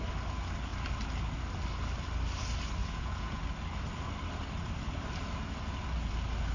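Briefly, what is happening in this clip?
Steady low outdoor rumble that swells and eases, with a few faint clicks scattered through it.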